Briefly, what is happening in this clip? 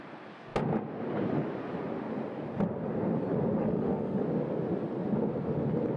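Thunder.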